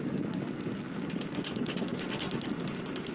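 Motor scooter riding along a road: steady engine and road noise, with frequent short rattles and clicks from the metal carrier rack and wire basket.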